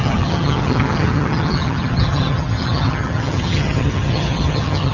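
Outdoor noise: a steady low rumble with light rustling and scuffing, as of footsteps through grass.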